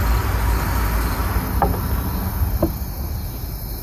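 Steady high-pitched insect chorus of crickets trilling in late-summer woods, with a sharp click about two seconds in and a softer one a second later.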